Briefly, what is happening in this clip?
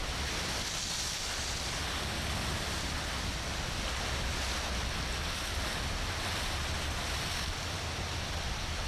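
Ocean waves breaking and surf rushing at an inlet, with strong wind buffeting the microphone as a steady low rumble. There are a few brief louder splashes along the way.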